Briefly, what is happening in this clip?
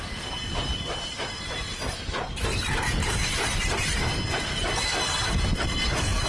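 Strasburg Rail Road No. 89, a 2-6-0 steam locomotive, passing close by with its wooden passenger coaches rolling behind.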